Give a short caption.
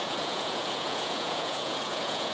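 John Deere 70 tractor pulling an International 990 haybine while it cuts standing hay: a steady, unbroken mechanical clatter and rush of the mower-conditioner working, with the tractor running under it.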